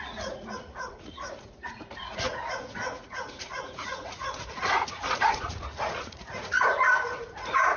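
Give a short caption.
A dog barking.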